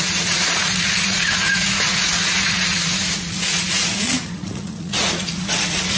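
Butter and olive oil sizzling under a grilled cheese sandwich in a nonstick frying pan, with a few sharp clicks over it and a steady low hum.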